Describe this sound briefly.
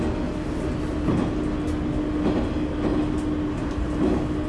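9640-series diesel railcar running steadily, with engine drone and wheel-on-rail noise.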